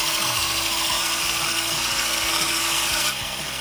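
Corded electric drill driving a 1¾-inch hole saw into a welded metal charge pipe: a steady motor whine under a harsh grinding of the saw teeth on metal. It stops about three seconds in.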